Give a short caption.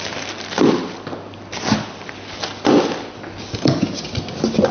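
Cardboard boxes and packaging being handled: a string of irregular knocks, scrapes and rustles as bags are set down and cardboard is pulled open.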